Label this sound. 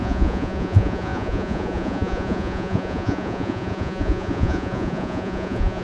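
goose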